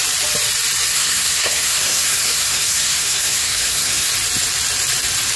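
Rinsed, still-wet rice frying in hot olive oil in a pan, a steady sizzle.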